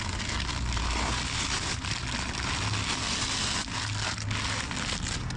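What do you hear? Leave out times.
Plastic and litter being crinkled, scraped and pulled up from a car's floor: irregular rustling, crackling bursts over a low steady hum.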